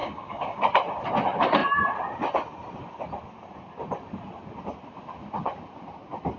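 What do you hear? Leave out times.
Upokul Express passenger train running, heard from its open window: steady running noise with the wheels clattering and knocking irregularly over the track.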